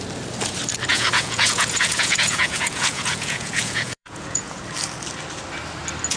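Chocolate Labrador puppy panting close to the microphone in quick, irregular breaths, which cut off suddenly about three and a half seconds in and leave only quieter outdoor sound.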